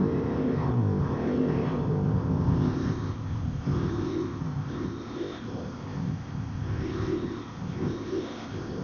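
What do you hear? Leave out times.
2014 Mitsubishi Montero Sport GLX engine revved over and over through an aftermarket full exhaust system with dual tips.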